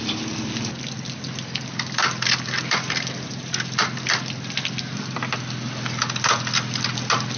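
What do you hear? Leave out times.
Pickup truck engine running steadily while water drips and pours from the boat's hull onto the concrete ramp.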